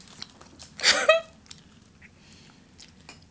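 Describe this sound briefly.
Close-up eating sounds as two people eat strawberry shortcake and ice cream: soft chewing and small mouth and spoon clicks.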